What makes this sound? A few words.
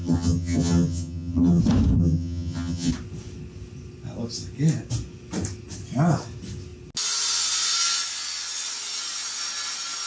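drill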